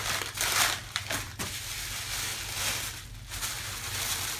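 Gift wrapping paper crinkling and tearing as a small present is unwrapped by hand, loudest in the first second with a few sharp crackles after, then softer rustling of tissue paper.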